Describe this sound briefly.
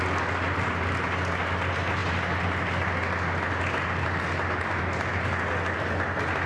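A small group applauding with steady, even clapping.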